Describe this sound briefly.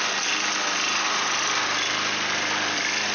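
Alpina BL 510 petrol walk-behind lawn mower running as it cuts dry, long grass.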